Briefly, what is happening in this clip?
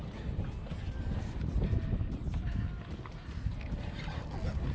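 Wind buffeting the camera microphone in a steady low rumble, with surf washing against the jetty rocks.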